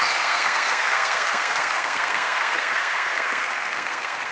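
Large indoor arena crowd applauding, slowly dying away.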